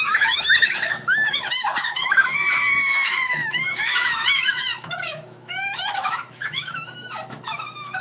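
High-pitched excited squeals and shrieks from a group of girls in a small room, overlapping through the first half and thinning out into shorter, quieter cries after about five seconds.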